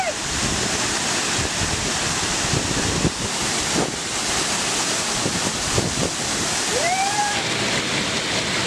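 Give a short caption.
Waterfall pouring into a rock pool: a loud, steady rush of falling and splashing water.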